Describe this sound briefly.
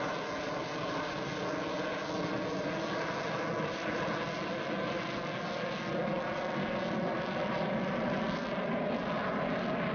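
An F-22 Raptor's twin Pratt & Whitney F119 afterburning turbofans running loud and continuous during a low display pass.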